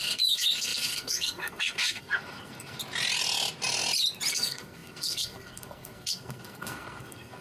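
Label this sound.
lovebird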